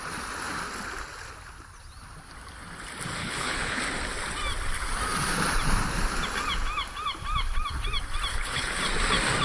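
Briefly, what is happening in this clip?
Seashore ambience fading in from silence: waves washing and wind rumbling.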